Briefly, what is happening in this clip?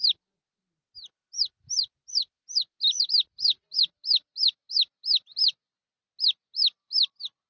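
Junglefowl chicks peeping.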